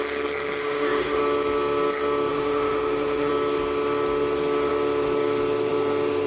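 MIG welding arc laying one continuous bead on steel: a steady hiss with a steady hum under it, starting at once and cutting off sharply about eight seconds later.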